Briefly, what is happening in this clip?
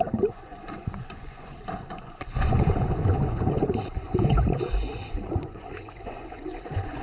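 Scuba regulator breathing heard through an underwater camera housing.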